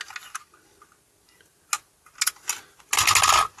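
Small clicks and taps of two diecast metal toy Ford Transit vans being handled, then a short rattle of knocks about three seconds in as they are put down together on a cutting mat.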